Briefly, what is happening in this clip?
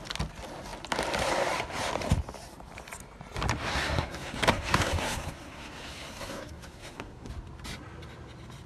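A cardboard shipping box and its plastic air-cushion packing being handled and searched.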